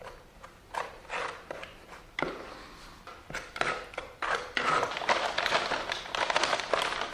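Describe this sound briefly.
Thistle Bonding plaster powder, a grainy gypsum undercoat, poured from its paper bag into a small tub of water.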